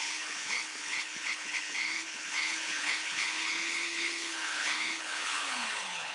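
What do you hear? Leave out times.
Electrolux Ergorapido Lithium cordless vacuum's fan motor spinning up to a steady high whine with a rough crackle, winding down.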